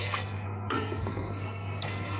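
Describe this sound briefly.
Milk being ladled and stirred in a metal cooking pan: liquid sloshing with several sharp clinks of the metal ladle against the pan, over a steady low hum.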